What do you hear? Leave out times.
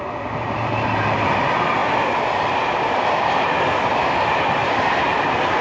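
A VR Sr1 electric locomotive hauling a long freight train of loaded timber wagons passes close by, with steel wheels rolling and clattering on the rails.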